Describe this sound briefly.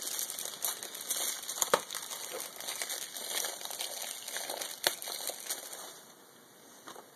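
Clear plastic shrink wrap crinkling and tearing in irregular crackles as it is peeled off a Blu-ray case.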